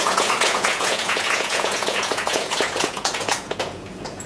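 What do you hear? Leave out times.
Audience applauding.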